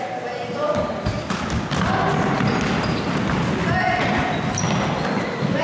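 A Gaelic football thudding and players running on a sports hall's wooden floor, echoing in the hall, with a run of sharp knocks from about one to two and a half seconds in.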